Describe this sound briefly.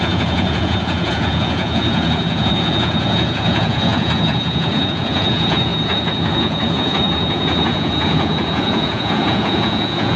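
New Holland Clayson 8060 combine harvester running as it harvests rice: a loud, steady mechanical din from the machine, with a high, steady whine over it.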